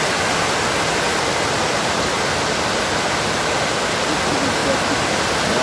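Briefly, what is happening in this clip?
Mountain stream running over rocks and small cascades: a steady rushing of water.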